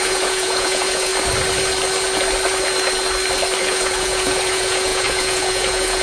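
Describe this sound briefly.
Small DC motor of a homemade mini water pump running with a steady hum, with water pouring from its outlet tube onto wet sand.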